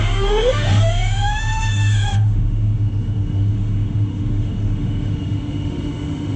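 Siemens Desiro Classic EMU's electric traction drive whining as the driven wheel slips on the rusty, wet rail. The pitch sweeps up and down and then cuts off suddenly just under two and a half seconds in. A low steady hum and rumble carry on after it.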